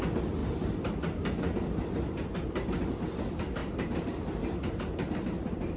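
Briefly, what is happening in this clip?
R188 subway train pulling away from the station.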